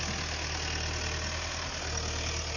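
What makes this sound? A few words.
tractor engine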